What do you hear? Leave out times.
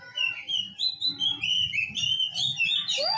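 A quick series of short, high chirping calls, climbing step by step in pitch and growing louder.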